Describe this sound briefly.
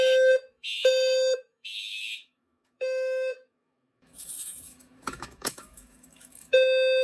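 Fire alarm horns sounding the code-3 temporal pattern: three short blasts, a pause, repeating. The alarm signal that a walk test sets off.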